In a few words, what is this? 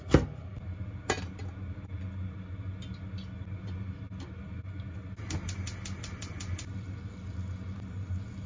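cooking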